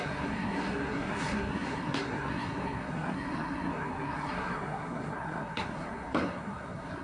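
Steady background noise with a few short sharp knocks. The loudest, about six seconds in, comes as a round of flatbread dough is slapped onto the inner clay wall of a tandoor.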